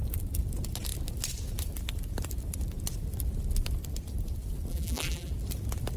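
Wood fire crackling, with irregular sharp pops over a steady low rumble; the loudest pop comes about five seconds in.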